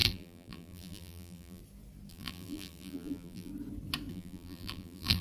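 Scattered clicks and ticks as a dot matrix printer's print-head carriage and toothed drive belt are handled by hand, over a faint steady hum.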